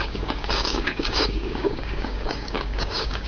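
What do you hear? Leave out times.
Close-miked eating of braised pork knuckle and kimchi: irregular wet chewing, biting and crunching, with smacking and the crackle of gloved hands pulling the meat apart. A steady low hum runs underneath.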